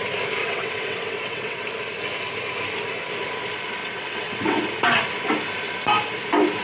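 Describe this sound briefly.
Pieces of goat meat sizzling gently in hot oil and ghee in a pressure cooker pot.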